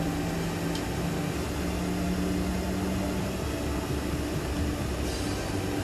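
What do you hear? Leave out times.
Jet airliner's engines heard from inside the cabin during the takeoff roll: a loud, steady roar.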